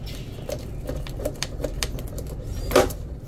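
Irregular small clicks and crackles of hands working double-sided tape and wires, with one sharp, louder click about two and a half seconds in.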